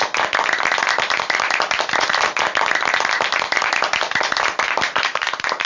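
Applause: many hands clapping densely, thinning out near the end.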